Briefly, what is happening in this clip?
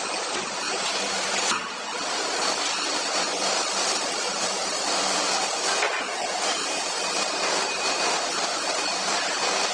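Steady, loud hissing machinery noise from a forging hammer and forge shop, with a few faint brief knocks.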